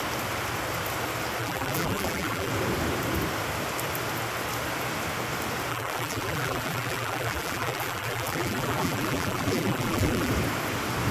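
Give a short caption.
Heavy rain falling steadily on puddled ground, an even hiss.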